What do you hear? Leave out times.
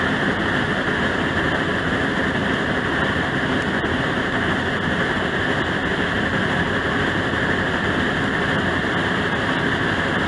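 Steam train running steadily, heard from a car close behind the locomotive: a continuous loud mix of engine exhaust and wheels rolling on the rails.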